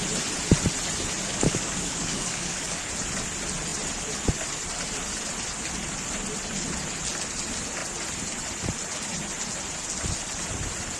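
Heavy rain pouring down in a steady hiss. A few sharp taps stand out about a half, one and a half and four and a half seconds in.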